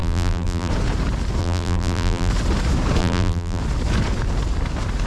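Storm-force wind battering a broken, collapsed tent, heard from inside: the fabric flapping and shaking without a break over a deep, steady rush of wind.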